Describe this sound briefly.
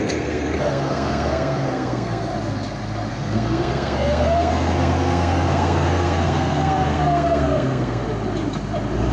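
Cat D6G crawler bulldozer's diesel engine running steadily under load as it pushes soil.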